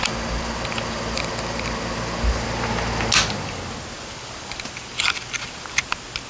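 Box fan's electric motor running with a steady hum, then a sharp click about three seconds in, after which the hum dies away as the fan is switched off and the blades coast down. A few light ticks follow.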